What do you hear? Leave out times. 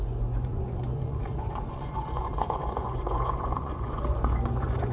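Water poured from a kettle into a glass mug over a green tea bag.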